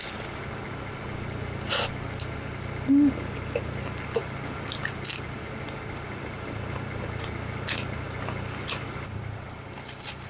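A person biting into and chewing a bread-roll sandwich with a crab-stick and mayonnaise filling: scattered soft crunches and wet mouth clicks, with one short hummed "mm" about three seconds in. A steady low hum runs underneath and fades out near the end.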